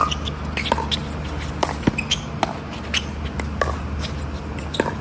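Pickleball paddles striking a plastic pickleball back and forth in a doubles rally: a string of sharp pops, roughly one every second, the loudest about two seconds in.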